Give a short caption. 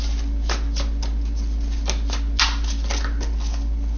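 Tarot deck being shuffled by hand and cards laid onto a wooden table.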